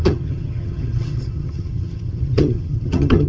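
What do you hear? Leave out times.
Sharp knocks and clicks of a race car's door being opened and a helmet and gloves being handled inside the bare cabin: two early on.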